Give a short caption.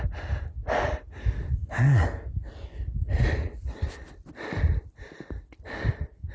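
A man panting hard through an open mouth.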